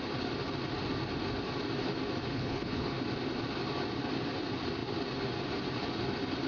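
Two homemade propane forge burners of the venturi type, with MIG-tip gas jets, firing in the open air with a steady, even rushing hiss.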